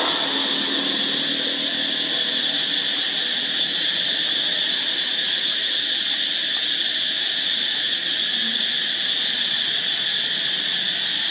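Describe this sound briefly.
Steady high-pitched drone of insects in the forest.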